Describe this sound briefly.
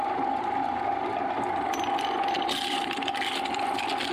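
Twin-shaft shredder running with a steady high whine as its cutter blades crush tin cans and other objects, with crunching and scraping over the top.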